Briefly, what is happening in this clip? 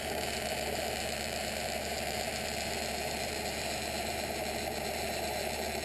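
Hydraulic chainsaw with a 50-inch bar cutting through a large log, its chain badly dull, over the steady running of the tractor engine that drives the hydraulics.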